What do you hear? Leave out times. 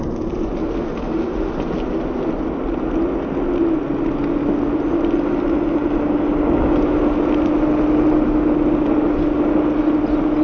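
Ninebot Max G30P electric scooter's hub motor whining at one steady pitch while cruising, over wind and tyre noise on the road.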